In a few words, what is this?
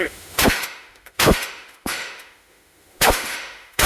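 shotgun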